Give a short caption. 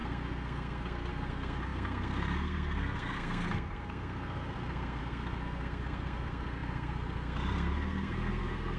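Peterbilt semi truck's diesel engine running, its revs rising and falling several times as the truck tries to pull out of packed snow.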